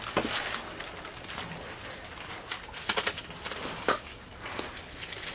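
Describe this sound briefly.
Knife slicing through a hand-held bunch of mustard greens, with irregular crisp snaps as the blade cuts the stems and soft leaf rustling between cuts.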